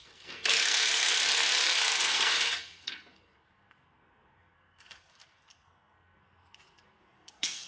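A power tool runs for about two seconds, loosening a rusted exhaust bolt under the truck, followed by a few light clicks and a sharp knock near the end.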